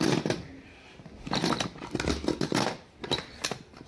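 Plastic baby toys (balls, rings and rattles) clattering and knocking together as they are rummaged through in a plastic tub, in several short bursts of clicks.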